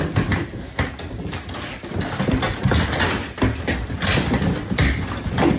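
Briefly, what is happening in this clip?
Hands working wires and breakers in a residential breaker panel.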